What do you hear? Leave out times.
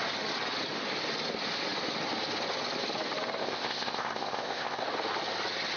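Two Atlas Oryx medium-lift helicopters hovering low overhead: a loud, steady din of rotor and turbine noise with a rapid, even rotor beat.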